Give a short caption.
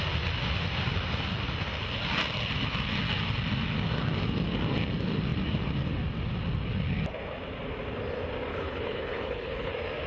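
F/A-18 fighter jet engines at takeoff power.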